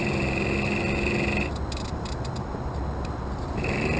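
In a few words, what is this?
motor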